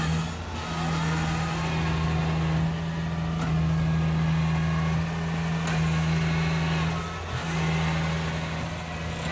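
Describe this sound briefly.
Kubota rice combine harvester's diesel engine running steadily under load as the tracked machine crawls through deep paddy mud.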